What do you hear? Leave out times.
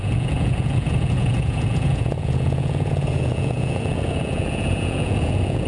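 Motorcycle engine running while riding along, with heavy wind rush on the bike-mounted camera's microphone.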